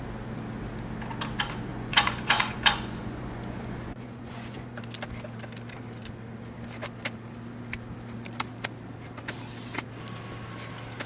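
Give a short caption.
Hands working on a Yamaha RX-495 stereo receiver.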